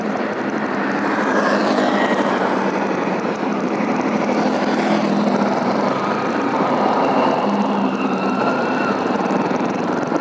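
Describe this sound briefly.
Motorcycle engine running as the bike pulls away and rides along a street.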